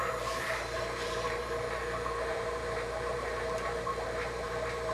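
HVAC vacuum pump running steadily, pulling a vacuum through tubing on an open brake caliper bleeder. A brief hiss about half a second in.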